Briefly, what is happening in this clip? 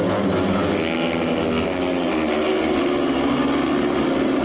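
Four speedway motorcycles racing together, their single-cylinder 500 cc engines blending into a steady, loud drone of overlapping notes that shift in pitch as the riders go round the track.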